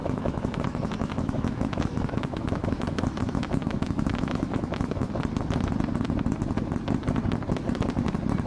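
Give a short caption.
A rapid-fire fireworks barrage: small shells launching and bursting close by in a dense, continuous run of bangs and pops.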